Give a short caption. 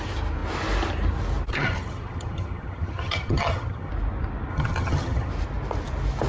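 Unboxing sounds: a cardboard box and bubble wrap rustling as they are handled, and small cardboard product boxes set down on a table with soft knocks.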